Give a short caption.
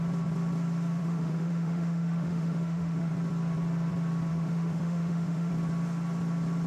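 Honda gas engine of a Wood-Mizer LT40 band sawmill running steadily.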